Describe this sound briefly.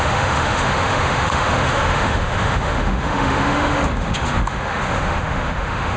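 Tennis racket striking the ball in a groundstroke rally.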